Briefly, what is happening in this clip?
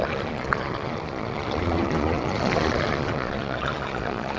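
Small sea waves washing in steadily.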